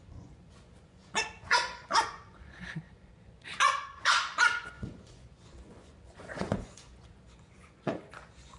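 Puppy barking in high-pitched barks: two quick runs of two and a half, about one and a half and three and a half seconds in, then two single, weaker barks near the end.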